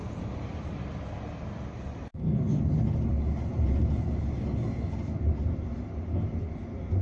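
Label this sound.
tram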